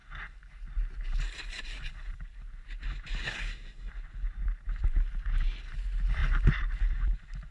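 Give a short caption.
Wind buffeting a moving camera's microphone as a steady low rumble, with the hiss of sliding through deep powder snow swelling several times during the descent.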